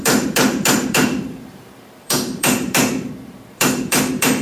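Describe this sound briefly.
Steel hammer hitting a jaw puller clamped on a stuck Dana 44 front-axle stub shaft, to shock it loose.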